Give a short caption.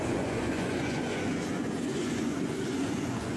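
Intermodal freight train of loaded container flat wagons passing close at speed, wheels clicking steadily over the rail joints.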